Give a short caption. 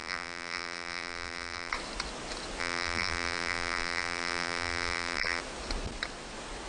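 Small screwdriver scraping and clicking against the wire terminals of an outboard motor as the contacts are cleaned: scattered light ticks and scrapes.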